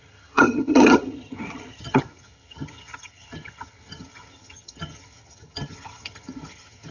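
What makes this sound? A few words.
dishes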